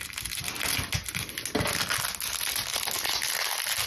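Clear plastic packaging crinkling and crackling as it is handled and pulled open, in a run of irregular quick crackles.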